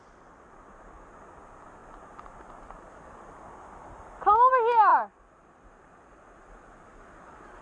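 Steady noise of a stream and a small waterfall pouring into a pool. About four seconds in, a high-pitched voice gives one loud shout lasting under a second.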